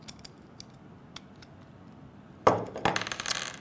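Small metal clicks as hex bolts are worked loose from a target archery sight's dovetail mount, then, nearly three seconds in, a louder metallic clatter lasting about a second as the freed bolt and sight parts are set down on a wooden table.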